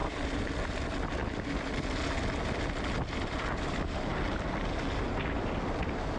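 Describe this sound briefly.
Wind rushing over the microphone while riding: a loud, steady rush with a heavy low rumble.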